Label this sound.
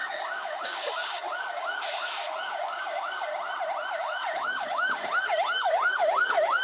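siren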